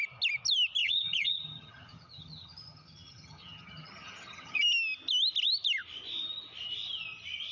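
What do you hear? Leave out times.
Male oriental magpie-robin singing.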